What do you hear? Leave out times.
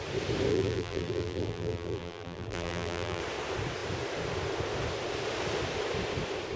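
Shorebreak waves crashing and washing up the sand, a steady roar of surf, with wind buffeting the microphone in gusts.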